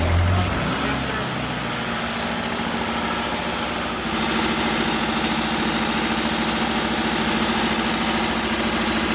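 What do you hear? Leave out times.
Diesel generator running steadily.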